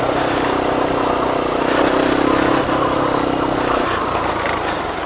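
Bajaj Pulsar RS200 single-cylinder motorcycle engine running at steady revs while the bike is ridden through soft, boggy ground, the note easing off about three and a half seconds in.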